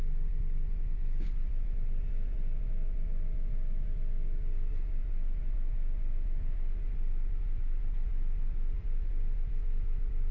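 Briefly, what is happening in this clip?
ER2 electric multiple unit running, heard inside the carriage as a steady low rumble and hum.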